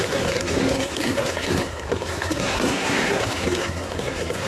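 Palak gosht (spinach and meat) bubbling and sizzling in the pot as it is fried down until its water dries off, a dense patter of small pops. One sharp tap about three seconds in.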